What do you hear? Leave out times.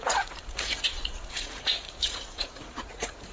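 Close-miked eating: crisp crunches and chewing of a fried pancake, with many small sharp mouth clicks.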